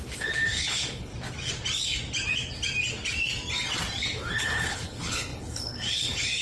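Repeated short squeaks of foam packing rubbing against a cardboard shipping box as the box is opened, with handling clicks and rustling.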